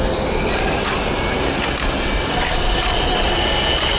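Camera shutters clicking at irregular intervals, about two a second, over a steady low rumble of outdoor ambience. A faint high steady tone comes in about halfway through.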